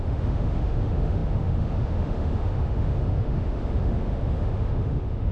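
A vehicle driving along a paved road: steady low road rumble from the tyres mixed with wind noise.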